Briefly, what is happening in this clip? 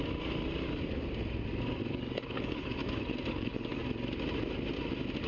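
Yamaha Super Ténéré's parallel-twin engine running steadily under way on a rough dirt trail, its pitch rising and falling slightly with the throttle.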